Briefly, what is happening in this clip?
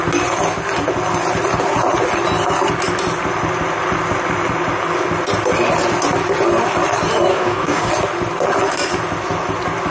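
A spatula stirring a pan of bubbling palm-jaggery syrup and sesame, scraping and knocking against the pan in irregular clusters over a steady hiss.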